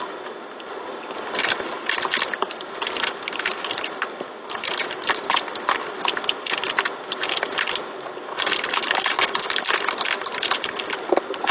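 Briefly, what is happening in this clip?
Chocolate biscuits being chewed.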